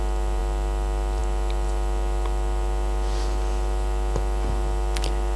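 Steady electrical mains hum through the hall's microphone sound system, with a few faint clicks near the end.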